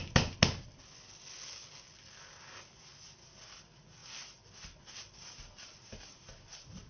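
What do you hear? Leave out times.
Crumpled plastic bag being handled and pressed, crinkling.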